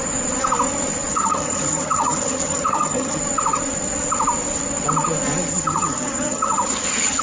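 Steady high-pitched insect drone with a short triple chirp repeating about every three-quarters of a second.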